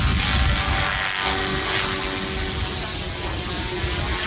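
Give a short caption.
Radio-controlled model helicopter flying and coming down to land: a steady rotor and motor whine that shifts in pitch as it manoeuvres.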